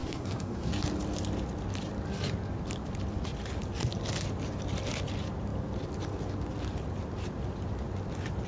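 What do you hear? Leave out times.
Wooden poles being handled and set onto a pole frame: scattered knocks and scrapes of wood on wood with rustling of the forest-floor litter.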